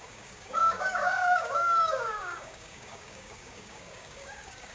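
A rooster crowing once: one loud call of about two seconds, its pitch falling away at the end.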